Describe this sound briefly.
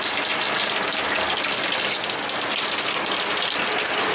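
Small Japanese freshwater crabs (sawagani) deep-frying in hot oil: a dense, steady crackle and sizzle, with a few sharp clicks.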